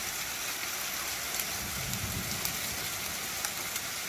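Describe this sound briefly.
Heavy hail falling, a steady hiss of hail and rain hitting pavement, cars and the window ledge.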